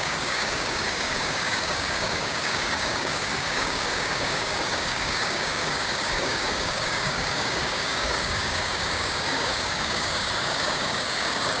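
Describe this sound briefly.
Steady rush of a mountain waterfall pouring down a rocky gully.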